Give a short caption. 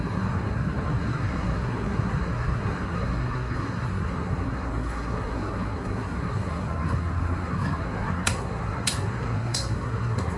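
Steady chewing of soft chocolate-filled naan bread, with many small, sharp wet mouth clicks scattered through it.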